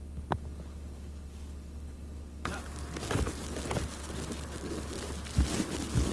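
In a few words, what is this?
wind noise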